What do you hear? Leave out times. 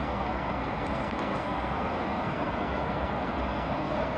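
Freight train cars rolling past, a steady even noise of wheels on rail with no engine sound standing out.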